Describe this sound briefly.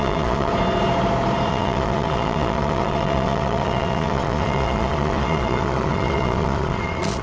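Diesel engine of a Lonking LG35DT counterbalance forklift running steadily while its mast lifts the forks, with the truck's warning beeper sounding in a steady repeating pattern.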